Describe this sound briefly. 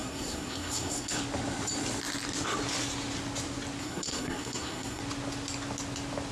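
Sparse small clicks and scrapes of the brass threaded parts of a Retina-Tele-Xenar 135mm f/4 lens being handled and fitted together.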